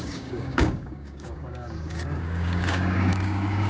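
A car door latch clicks once, sharply, about a second in. Under it runs a steady low hum that grows louder after about two seconds.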